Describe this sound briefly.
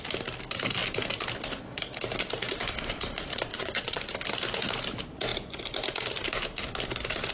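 Typing on a computer keyboard.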